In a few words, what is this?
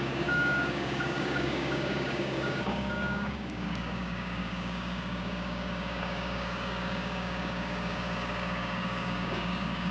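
excavator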